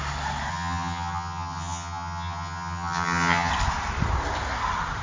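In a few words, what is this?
road traffic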